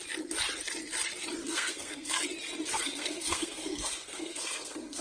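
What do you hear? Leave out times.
Hand milking of a cow.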